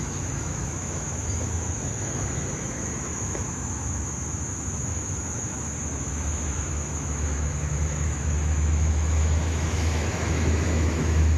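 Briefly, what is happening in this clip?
Road traffic.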